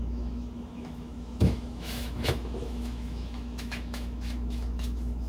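Deck of tarot cards shuffled by hand: a sharp knock about one and a half seconds in, then a run of quick, light card clicks and flicks.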